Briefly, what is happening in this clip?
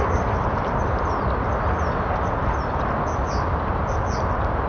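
Small songbird calling.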